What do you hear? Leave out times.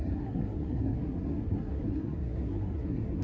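Steady cabin roar of an Airbus A320's CFM56-5B turbofan engines and rushing airflow, heard from inside the cabin beside the wing on final approach to landing.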